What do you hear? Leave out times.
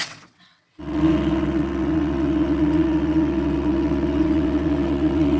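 Paper concrete bags rustle briefly.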